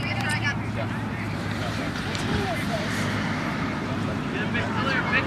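Open-air field ambience: faint, distant voices and shouts of players and spectators over a steady low hum. A nearer voice starts calling out near the end.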